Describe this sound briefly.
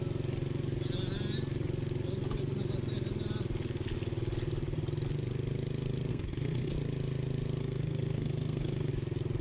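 Small motorcycle engine running steadily at low road speed close by, an even low drone that does not change.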